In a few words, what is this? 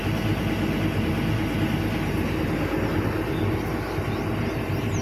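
engine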